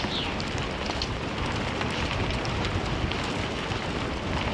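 Wheels of a one-dog scooter rolling fast over a dirt forest trail: a steady rolling rumble with wind on the microphone and scattered small ticks of grit.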